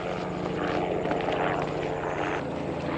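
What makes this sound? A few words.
helicopter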